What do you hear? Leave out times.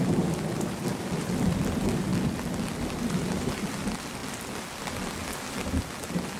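Heavy rain pouring steadily.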